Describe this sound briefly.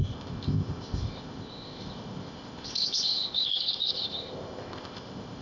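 European robin singing.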